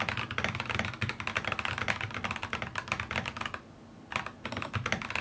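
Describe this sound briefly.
Rapid typing on an NK65 Entry Edition mechanical keyboard with lubed Gazzew Boba U4T 62 g tactile switches and MT3 keycaps, a fast stream of keystrokes.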